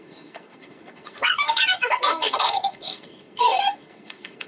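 Two people laughing and making short vocal sounds, in two bursts about a second and a half and three and a half seconds in, with faint clicks of knives cutting lemons on plastic plates.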